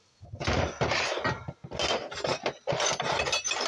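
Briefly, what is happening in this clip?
Sandpaper scrubbing rust off a steel bicycle bar in rapid back-and-forth strokes.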